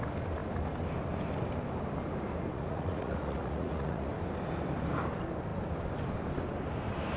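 Wind buffeting the microphone of a handheld camera: a steady low rumble with no pauses, with a higher hiss joining for the last couple of seconds.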